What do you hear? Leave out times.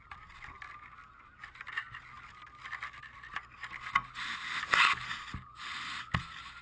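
Seawater splashing and slapping against a GoPro housing floating at the surface on a fishing line.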